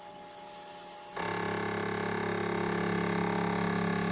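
Commodore CBM 8050 dual floppy drive formatting a disk: a steady buzzing hum made of several held tones, starting about one and a half seconds in and cutting off abruptly near the end.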